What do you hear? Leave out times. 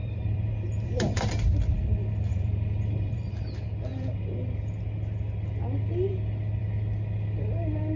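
An engine idling steadily with a low, even hum.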